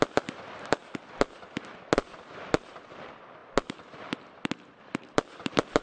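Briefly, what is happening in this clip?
Piromax PXC209 'Kalashnikov' 138-shot consumer fireworks battery (20/25 mm calibre) firing in rapid succession.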